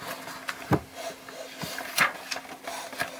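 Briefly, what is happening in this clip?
Handling noise from a paperback comic book and things on a table: rubbing and light rustling.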